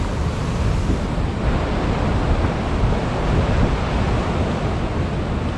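Fast-flowing river water rushing over rocks and rapids below a dam's spillway, a steady loud rush.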